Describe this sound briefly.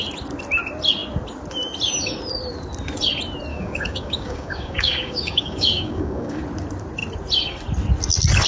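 Small garden birds chirping and twittering.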